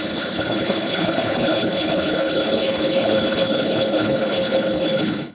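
Cordless drill running steadily as its bit bores a pilot hole through a cured epoxy plug in a foam-core bulkhead. It stops about five and a half seconds in, then starts again near the end with a whine that rises and falls in pitch.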